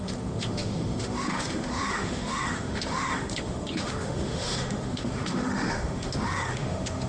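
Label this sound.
bird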